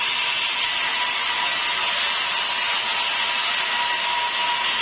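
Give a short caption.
Sawmill band saw running steadily as it cuts through a meranti log, a continuous machine noise with a steady high tone over it and no pauses.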